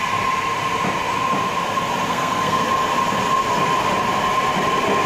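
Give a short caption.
A Tobu Urban Park Line electric commuter train pulling out and accelerating.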